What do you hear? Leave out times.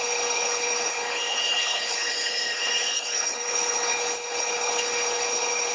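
Table saw running and cutting a groove in a piece of 3/4-inch white pine fed along the rip fence: a steady whine of motor and blade over the hiss of the cut.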